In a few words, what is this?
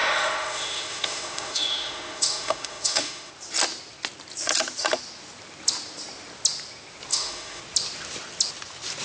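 rifle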